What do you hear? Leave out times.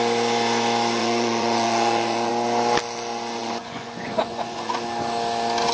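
Handheld two-stroke leaf blower engine running steadily.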